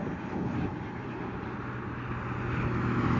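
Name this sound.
jet airliner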